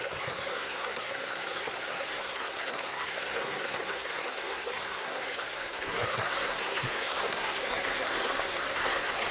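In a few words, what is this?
stream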